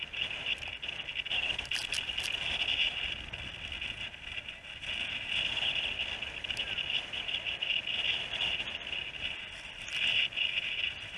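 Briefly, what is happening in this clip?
Wind buffeting the camera microphone in gusts, with water rushing and splashing against a wooden sea kayak's hull as it is paddled through choppy, wind-driven waves.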